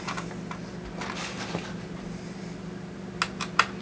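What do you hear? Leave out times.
A handful of light plastic and metal clicks and taps from a laptop being taken apart by hand, its keyboard lifted and a small screwdriver worked at the chassis.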